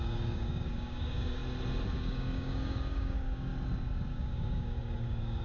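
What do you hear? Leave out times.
Motorcycle engine running on the move, heard on board. Its pitch climbs and falls as the bike accelerates, shifts and eases off.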